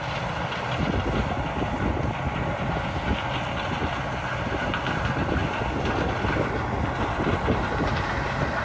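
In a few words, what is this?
farm machinery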